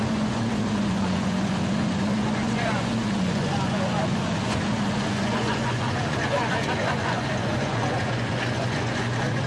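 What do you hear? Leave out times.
Off-road 4x4 engine running loud and steady, its pitch rising and falling repeatedly as it is revved, with voices mixed in.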